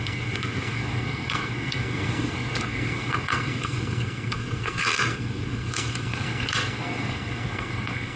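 Plastic model-kit fuselage being handled and set down on a workbench: a few scattered light clicks and taps, with a short scraping rustle about five seconds in.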